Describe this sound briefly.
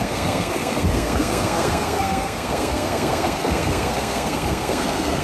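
Fast, muddy floodwater rushing and churning along a roadside channel: a steady rush of water.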